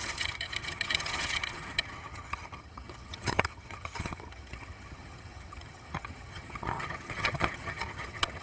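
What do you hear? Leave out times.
Storm noise heard from behind an oil tanker's bridge window.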